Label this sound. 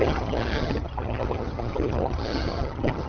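water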